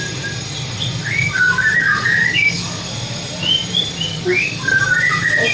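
A bird chirping and twittering in short high notes that glide up and down, in two bouts, over a steady low hum.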